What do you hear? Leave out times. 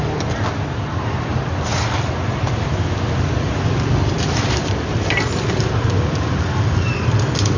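Street traffic noise, a steady low hum, with a few separate sharp knocks scattered through it.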